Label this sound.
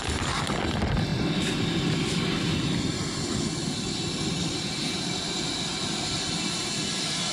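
plastic bag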